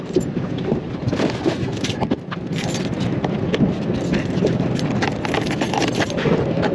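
Keys jingling on a key ring, with a scatter of small clicks and taps as the scooter key is handled at the ignition, over steady outdoor background noise.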